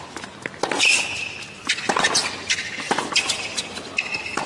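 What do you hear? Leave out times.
Tennis rally on a hard court.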